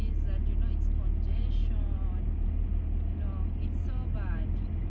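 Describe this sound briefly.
Steady low rumble of a moving vehicle heard from inside while driving: engine and tyre noise on a wet road. Indistinct voices talk over it.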